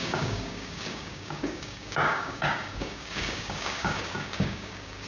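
Wooden spoon stirring broccoli, mushrooms and onions in a steel frying pan, over a faint sizzle of frying. The spoon knocks and scrapes against the pan about six times, loudest a little after two seconds in.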